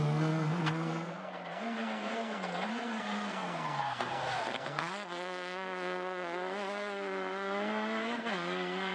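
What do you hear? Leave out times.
Renault Clio rally car's engine revving hard as it passes at speed, its pitch climbing and dropping again and again through gear changes and lifts, in a series of separate passes one after another.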